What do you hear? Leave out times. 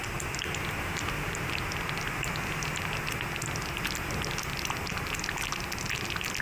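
Thick shahi paneer gravy simmering on a very low gas flame in a steel pan.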